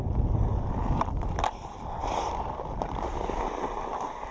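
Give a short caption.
Ice skate blades scraping and carving on outdoor rink ice, with sharp clicks of hockey sticks hitting the puck and the ice scattered through, over a low rumble of wind on the moving microphone.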